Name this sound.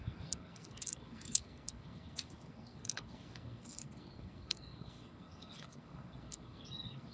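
dog tag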